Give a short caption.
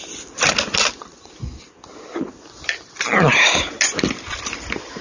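Airsoft machine gun being handled: scattered clicks and knocks.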